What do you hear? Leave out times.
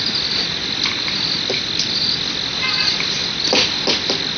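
Insects chirping in a steady, high, evenly pulsing trill.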